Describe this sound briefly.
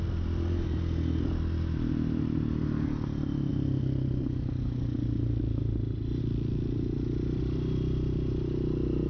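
Hawk 250 single-cylinder dual-sport motorcycle engine accelerating through the gears.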